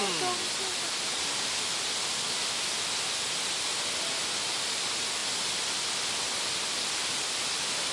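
Waterfall rushing: a steady, even hiss of falling water that holds unchanged throughout. A brief voice sound lasts about a second at the start.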